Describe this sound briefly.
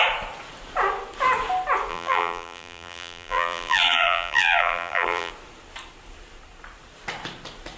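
A young dog yelping and whining in short cries that fall in pitch, in several bursts, while play-wrestling.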